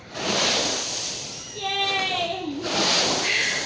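Dry shelled corn kernels pouring and sliding in a hissing rush as they are heaped over a person lying in the grain, in two spells with a lull between. A brief high-pitched voice sounds in the middle.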